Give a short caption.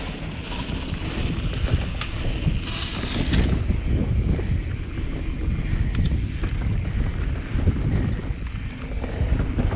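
Mountain bike riding singletrack: tyres rolling over dry leaves and packed dirt, with scattered clicks and rattles from the bike.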